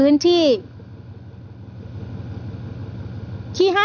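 A steady low rumble of a diesel train engine idling, growing slightly louder, between short bursts of a woman's voice.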